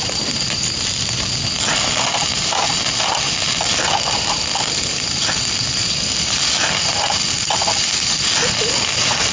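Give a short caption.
Thick beef steak sizzling over charcoal on a small tabletop grill, with frequent sharp crackles as fat flares in the coals.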